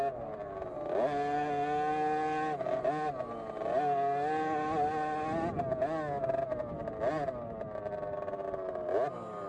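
KTM SX50 two-stroke minibike engine heard on board, held at high revs with a brief dip and rise in pitch every second or two as the throttle is rolled off and back on.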